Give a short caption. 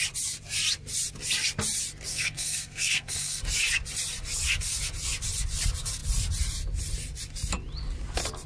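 Carbon fishing pole being pulled back over the bank.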